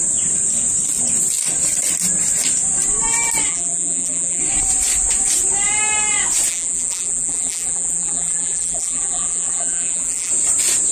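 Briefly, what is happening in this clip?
Steady high-pitched drone of crickets and other insects.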